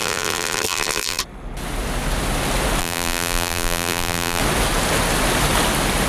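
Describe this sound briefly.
A loud logo sting of sustained tones over hiss.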